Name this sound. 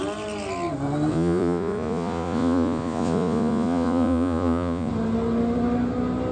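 motorcycle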